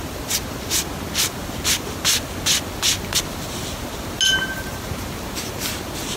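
Chinese paintbrush stroked quickly across paper: a run of about nine soft, short swishes over the first three and a half seconds, then a single light clink with a brief ring about four and a half seconds in, and a few fainter strokes near the end.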